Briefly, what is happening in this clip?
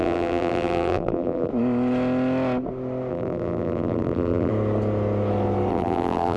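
BMW G80 M3's twin-turbo straight-six, breathing through a non-resonated single midpipe, driven hard on track: the revs climb steadily and drop sharply at gear changes on its manual gearbox, over and over.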